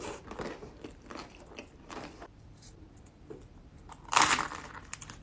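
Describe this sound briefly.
Close-up eating: a crunchy orange hard taco shell with cheese sauce is bitten and chewed.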